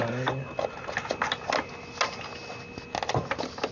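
Irregular light clicks and taps of plastic and metal parts being handled and fitted into the base of a Sanitaire commercial vacuum cleaner, with a couple of sharper clicks in the second half.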